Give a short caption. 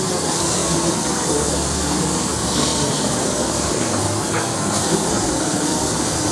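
Food sizzling in a frying pan over a lit gas burner: a steady hiss throughout, with a few light clicks.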